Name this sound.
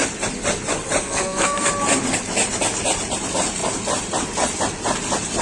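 insect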